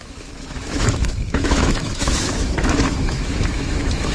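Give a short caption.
Mountain bike ridden along a rough dirt trail: steady rushing noise of tyres and wind, with many sharp knocks and rattles from the bike over rocks and roots.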